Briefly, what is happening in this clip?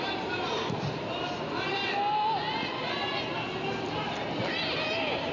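Stadium ambience during a women's football match: a steady crowd murmur with players' shouts and calls from the pitch rising through it.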